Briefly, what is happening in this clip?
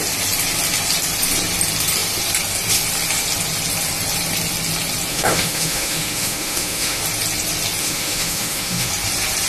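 Batter-coated chicken pieces deep-frying in hot oil in a steel kadai: a steady sizzle.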